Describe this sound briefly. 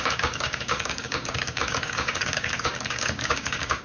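Fast, continuous typing on a mechanical keyboard with clicky switches: a dense run of sharp key clicks with a few short pauses.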